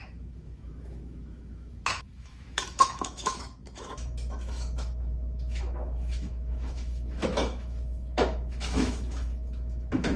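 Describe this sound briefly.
Metal spoon clinking against glass mason jars as cream, jam and fruit are stirred by hand, a handful of separate clinks.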